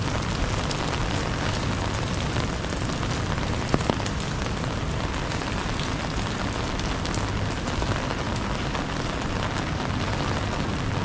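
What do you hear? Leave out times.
Steady rain falling on a wet city street, an even hiss.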